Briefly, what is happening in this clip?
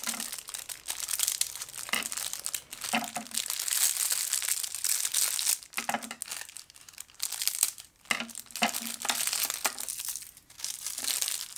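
Thin clear plastic pen bags crinkling and crackling as hands handle them, on and off with short pauses.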